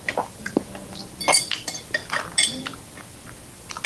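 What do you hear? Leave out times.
Metal knife and fork clinking and scraping against a plate while cutting a donut: scattered short clinks, some ringing.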